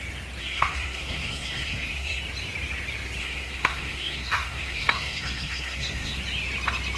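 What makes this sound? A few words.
turkey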